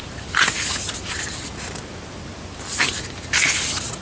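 Pages of a paper booklet being turned by hand: three brief rustles, the loudest about half a second in and two shorter ones near the end.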